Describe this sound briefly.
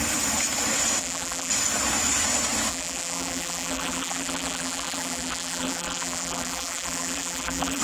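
Portable drum concrete mixer running steadily, its drum turning, while wet concrete slides out of the drum and down a metal chute.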